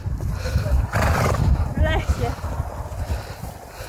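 Horse trotting under a rider on a gravelly arena surface, its hoof falls coming as dull thuds in a steady rhythm. A short rush of noise about a second in is the loudest moment, and a brief wavering call follows about two seconds in.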